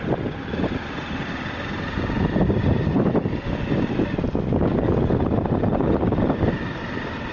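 A vehicle driving along a rough dirt and gravel road, with wind on the microphone and many small knocks and jolts from the uneven track.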